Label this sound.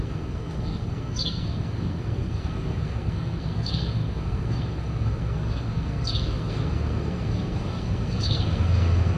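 vehicle engine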